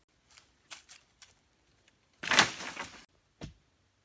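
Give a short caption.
Leafy branches rustling and snapping.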